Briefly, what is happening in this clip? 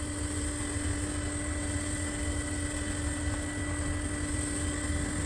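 Coconut sap boiling hard in a large wok over a wood fire, being cooked down into palm sugar: a steady, unbroken low rumbling boil, with a faint steady high hum above it.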